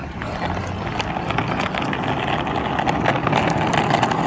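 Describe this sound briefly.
Skateboard wheels rolling on pavement: a steady rumble that grows slowly louder, with a few sharp clicks.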